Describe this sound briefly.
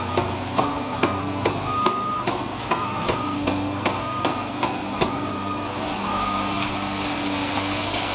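Heavy excavator diesel engines running, their pitch shifting now and then, with a backup alarm beeping on and off throughout.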